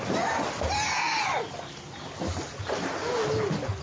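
A child's wordless voice: one drawn-out high call that rises and falls about a second in, and a shorter, lower one about three seconds in.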